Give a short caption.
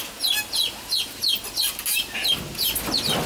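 Chickens.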